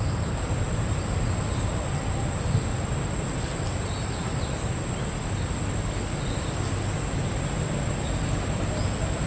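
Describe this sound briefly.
Forest ambience with an insect holding one steady high-pitched note over a low even background noise.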